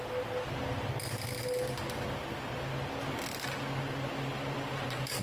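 Felt-tip marker strokes scratching and squeaking on paper in short bursts, over a faint steady low hum. Near the end a loud, low rumbling noise comes in.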